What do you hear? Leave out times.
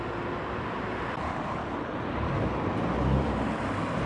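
Classic cars and 4x4s pulling away one after another, their engines rising in pitch as they accelerate through the gears.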